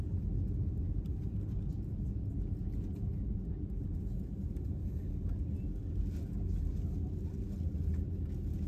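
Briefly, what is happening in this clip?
Steady low rumble heard inside the cabin of an Airbus A320 rolling along the runway after touchdown.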